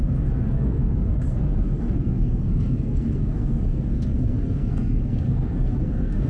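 Steady low rumble of a long metro escalator running, with its machinery and moving steps echoing in the tunnel.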